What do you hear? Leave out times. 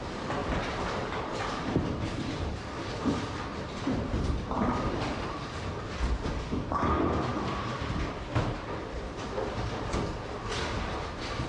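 Bowling balls rolling down the lanes with a steady low rumble, and sharp clatters of pins being hit, amid the din of a busy bowling centre.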